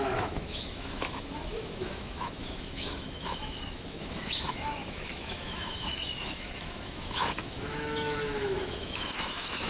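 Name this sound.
cow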